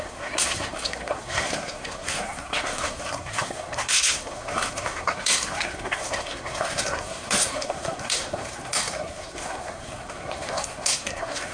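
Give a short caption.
A metal spoon stirring spinach in a stainless steel pot, clinking irregularly against the pot's side, over the steady sound of the soup simmering underneath.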